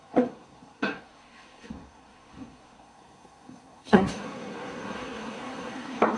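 Metal clanks and knocks in a workshop: two sharp ones about a second apart early on, a few fainter ones, then a loud clank about four seconds in, after which a steady rushing noise starts, with two more knocks near the end.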